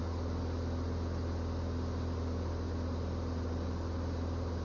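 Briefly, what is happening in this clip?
Single-engine Cirrus SR20's engine and propeller droning steadily inside the cabin, a constant low hum with no change in pitch or level, while the plane descends.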